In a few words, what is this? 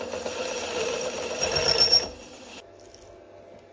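milling machine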